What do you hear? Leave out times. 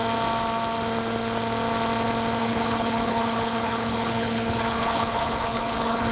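Onboard sound of an FPV model aircraft's electric motor and propeller: a steady, pitched whine.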